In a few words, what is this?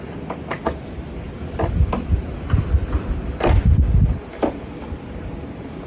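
knocks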